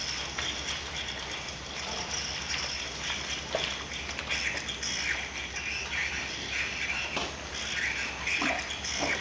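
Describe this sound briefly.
Water splashing and gushing as raw jellyfish are washed by hand in water-filled tubs and on a flooded floor, a steady wash of splashes with small knocks and slaps throughout.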